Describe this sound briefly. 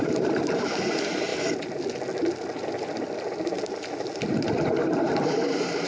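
A diver's scuba regulator heard underwater.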